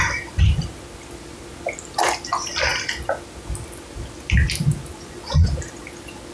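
Silicone spatula stirring thick, creamy seafood Alfredo pasta in a glass baking dish: irregular wet squishes and scrapes, with a few soft low knocks and a sharp click a little past two seconds in.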